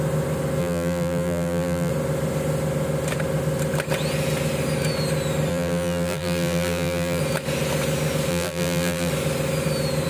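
Rebuilt vehicle starter motor bench-tested on jumper cables, spinning free with a steady pitched hum. Its stuck carbon brushes have been freed and its worn solenoid contacts turned to their unworn side. The run has a few brief dips and clicks midway.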